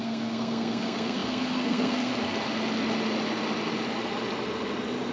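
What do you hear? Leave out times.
N scale model freight train running past close by: the small electric motors of its model diesel locomotives give a steady whirring hum over the rumble of wheels rolling on the rails.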